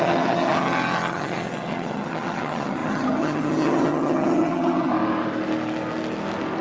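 Pro Trucks race trucks' engines running hard on track, the engine notes rising and falling as the trucks come through the turn and pass.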